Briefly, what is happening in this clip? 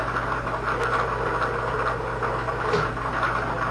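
Lottery ball-drawing machine running: a steady motor hum with the numbered balls rattling as they mix.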